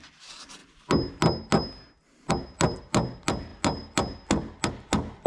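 Hammer driving nails through a galvanized steel joist hanger into a wooden floor joist. Three quick blows, a short pause, then a steady run of about three blows a second, with a faint high ring carrying between the blows.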